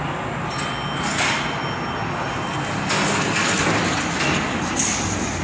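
Elevator doors sliding open about halfway through.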